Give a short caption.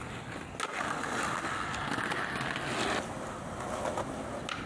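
Skateboard wheels rolling on concrete, broken by several sharp clacks of the board's tail popping and the board landing as flatground tricks are tried.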